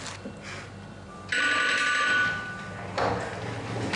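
Doorbell ringing once, a steady ring lasting about a second.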